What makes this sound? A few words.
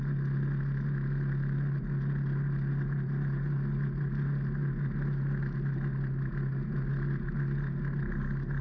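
UTV engine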